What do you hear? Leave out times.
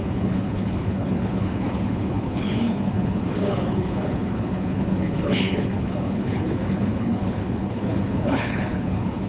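Steady low rumble and hum of a gym's running machines, with faint voices of other people in the room.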